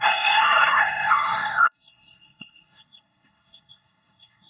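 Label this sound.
rooster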